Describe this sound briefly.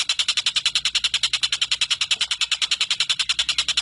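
Oriental dollarbird (tengkek buto) giving a long, unbroken chatter of rapid, evenly spaced harsh notes.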